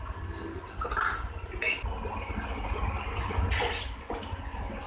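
Wooden spatula stirring a thin milk and flour roux in an aluminium pan: soft swishing of liquid and scraping on the pan, with a few slightly louder strokes about a second in, near two seconds and near four seconds.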